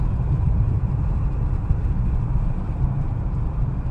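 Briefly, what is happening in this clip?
Road and engine noise heard inside a moving car's cabin: a steady low rumble.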